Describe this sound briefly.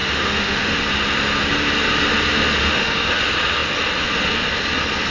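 A vehicle engine running, its pitch shifting up and down, under a steady rush of noise.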